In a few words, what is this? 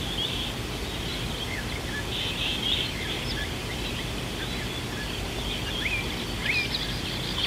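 bird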